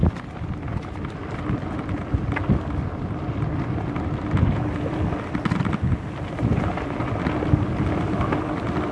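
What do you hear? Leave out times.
Mountain bike riding along a dirt forest trail.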